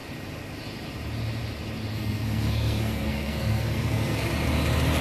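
Low rumble and rustling from a hand-held camera being moved out of a car's back seat, past a seat still in its plastic wrap, growing louder from about half a second in.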